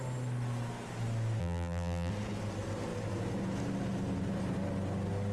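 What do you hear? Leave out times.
Dodge Neon race car's four-cylinder engine, heard from inside the cabin, running at moderate revs. Its note rises and falls, with a few sudden drops in pitch at gear changes.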